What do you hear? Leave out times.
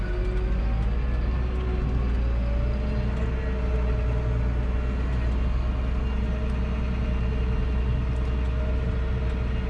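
Massey Ferguson 7718S tractor's six-cylinder diesel engine running under way, heard from inside the cab, its note rising and falling slightly with engine speed.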